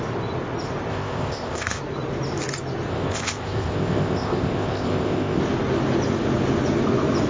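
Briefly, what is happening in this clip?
S-class diesel-electric locomotive approaching at the head of a train, its engine rumble growing steadily louder as it nears. Small birds chirp throughout.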